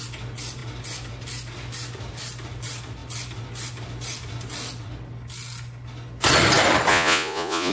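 Steady ratchet clicks, about two a second, as the screw of a Powerbuilt strut spring compressor is wound tighter on a compressed coil spring. About six and a half seconds in comes a sudden loud bang and metallic clatter as the compressed spring lets go and swings out of the compressor's jaws, with a falling ring from the spring near the end.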